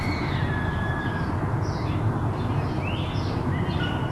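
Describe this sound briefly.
Birds calling.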